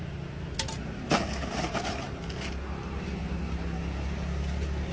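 Sharp clack of a utensil against the food pot about a second in, with light rustling of plastic and styrofoam packing, over a steady low rumble of street traffic.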